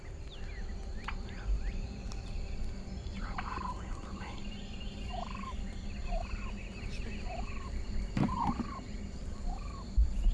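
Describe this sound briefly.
Rio Grande wild turkeys calling: a string of short, curved call notes.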